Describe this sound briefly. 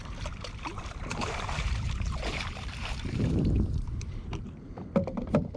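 Water splashing and sloshing against a fishing kayak, with knocks and rubbing on the hull.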